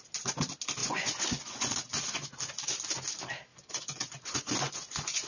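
Plastic packing tape being cut with a knife and ripped off a cardboard parcel box: a string of short, irregular rasps and rips.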